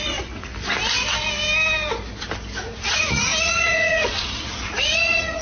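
A cat meowing: three long, drawn-out meows about a second apart, each rising and falling in pitch.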